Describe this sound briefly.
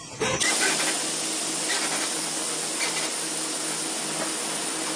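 Machines running in quick succession.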